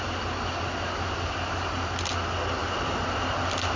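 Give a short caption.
D10H (DFH21) diesel-hydraulic locomotive's diesel engine running with a steady low hum, growing louder as the locomotive slowly approaches.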